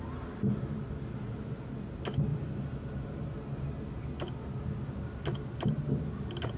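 Aerial fireworks shells bursting: several sharp cracks and dull booms at irregular intervals, the loudest boom about half a second in, over a steady low background noise.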